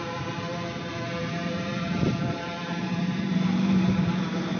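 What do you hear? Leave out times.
Hydrogen fuel-cell multirotor drone's propellers humming in flight, a steady buzzing hum made of many layered tones.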